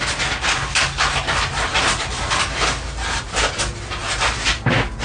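Scissors snipping through stiff kraft pattern paper, a string of short crisp cuts with paper crackling as it is handled, and one louder thump near the end.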